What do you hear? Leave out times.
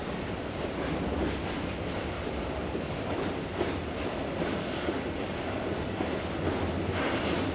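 Freight train of tank wagons rolling past steadily, the wheels clicking and rumbling over the rails.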